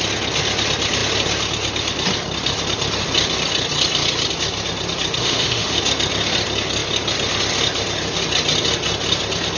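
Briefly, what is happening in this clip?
Case backhoe loader's engine running while the machine is driven back and forth on a test of its freshly resealed shuttle-shift transmission.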